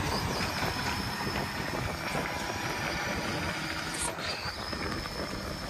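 A side-loading recycling truck's diesel engine running as the truck drives away, its rumble slowly fading, with a thin steady high whine over it. A single sharp click about four seconds in.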